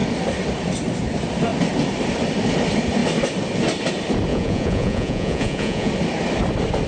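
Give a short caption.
Passenger train running on the Pune–Mumbai line: a steady, loud rumble and clatter of wheels on rails.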